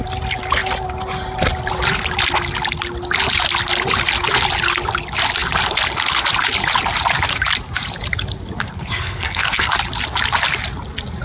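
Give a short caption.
Choppy salt water lapping and slapping close to the microphone, with sharp splashes and wind.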